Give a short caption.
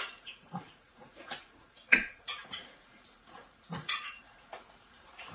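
Fork clinking and scraping against a dinner plate, in a handful of short, scattered clicks.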